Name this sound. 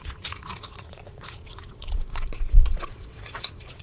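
chewing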